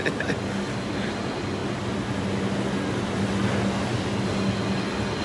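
Steady low mechanical hum with an even background hiss: the drone of a large store's machinery.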